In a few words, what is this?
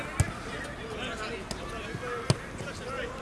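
football kick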